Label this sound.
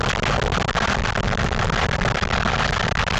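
car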